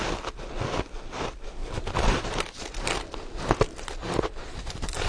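Chunks of colourful frozen shaved ice being bitten and chewed, with irregular crisp crunches at about one or two a second.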